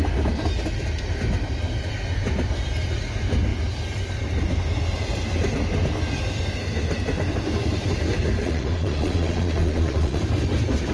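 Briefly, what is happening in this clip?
Freight cars of a CN intermodal train rolling past, a steady rumble with wheels clacking over the rail joints.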